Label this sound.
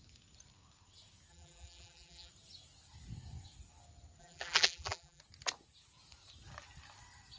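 air gun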